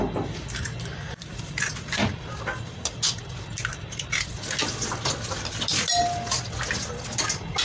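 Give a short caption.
Eggs being cracked with a knife blade over a glass bowl.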